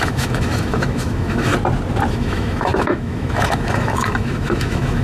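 An old cardboard lure box being opened and a plug lure handled inside it: scattered scrapes and light clicks, the sharpest about three seconds in.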